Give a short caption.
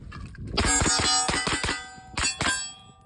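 Smith & Wesson M&P FPC blowback 9mm carbine firing.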